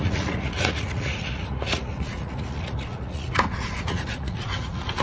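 Page of a large picture book being turned by hand: faint paper rustles and soft taps, after the low tail of a deep boom fades out at the start.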